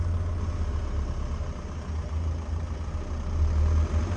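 Land Rover engine running steadily at low speed, heard close up from the bonnet with a strong low rumble. It gets a little louder near the end, then cuts off suddenly.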